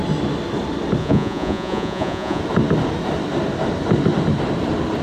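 New York City Subway R train running: a steady rumble of wheels on the rails, with a few sharp clacks from the rail joints.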